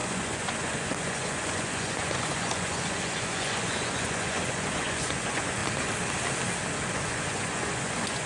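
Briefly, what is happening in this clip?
Steady rain falling, with scattered sharp drop clicks.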